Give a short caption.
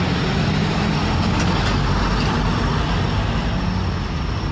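Road traffic at a street intersection.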